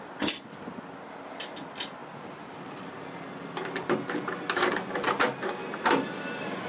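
Metal clicks and rattles of a combination lockbox being handled and opened, then a key working in a doorknob lock, with a dense run of clicks in the second half.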